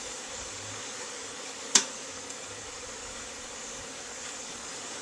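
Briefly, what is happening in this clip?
Honeybees buzzing steadily in large numbers around a hive.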